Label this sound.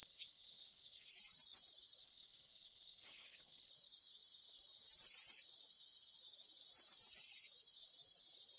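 insects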